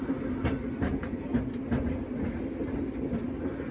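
San Francisco cable car rolling along its track with a steady running hum. Sharp clicks and rattles come in a cluster about a second in.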